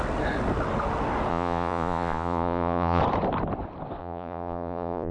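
Wind buffeting the microphone: a rough, low, rushing noise that drops away about three and a half seconds in and then builds again.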